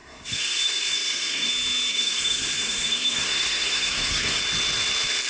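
Small power grinder's abrasive disc sharpening the tip of a steel drift punch. A steady grinding whine starts about half a second in.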